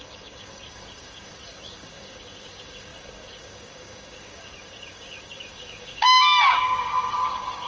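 A common crane gives one loud trumpeting call about six seconds in, its ringing note lingering and fading over the next second or so.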